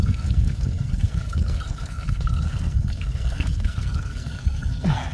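Engine coolant pouring and splattering out of the loosened water-pump drain plug opening on a Saturn Sky, a steady uneven splashing as the cooling system drains.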